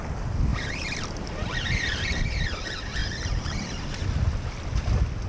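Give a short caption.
Wind buffeting the microphone over surf washing against the jetty rocks, a steady low rumble.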